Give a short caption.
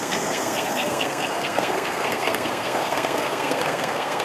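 S-gauge model train running past on layout track.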